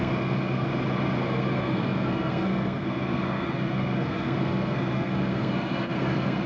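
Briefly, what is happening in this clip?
Jet airliner cabin noise during taxi: the engines run at low taxi power, a steady hum with a faint high whine over a rush of air.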